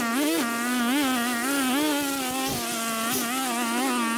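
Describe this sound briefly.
Small petrol engine of a lawn mower or string trimmer running continuously, its pitch wavering.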